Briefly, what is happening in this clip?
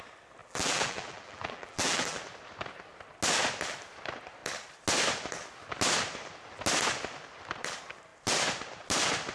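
Consumer fireworks batteries firing salute shots.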